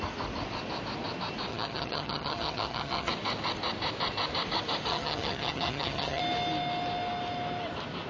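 Large-scale model steam locomotive and its freight wagons running on track, with a fast, even beat of about six a second, then a steady whistle held for about a second and a half as the engine passes close.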